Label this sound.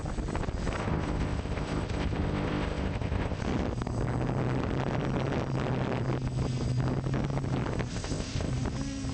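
drone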